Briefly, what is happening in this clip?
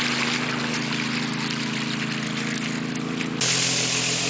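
Runoff water running and trickling over stones and grass.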